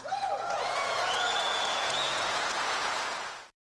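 Large audience applauding and cheering, breaking out a moment in, with a long high whistle partway through; the sound cuts off suddenly near the end.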